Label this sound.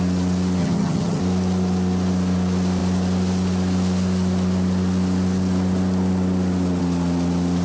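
outboard motor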